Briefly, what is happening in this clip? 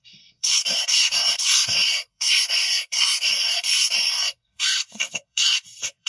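Toy plastic whistles on the caps of squeezed plastic bottles honking.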